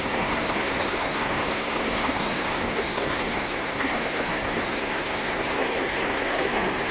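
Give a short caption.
Shallow forest stream rushing steadily over smooth rock slabs into a pool at a small waterfall.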